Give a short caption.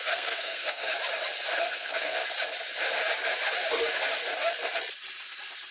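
Paint spray gun spraying, a steady hiss of air and paint.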